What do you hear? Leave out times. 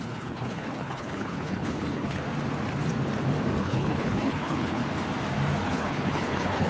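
Street traffic: cars driving past in a steady rush of noise, with low engine hum that swells and fades as vehicles go by.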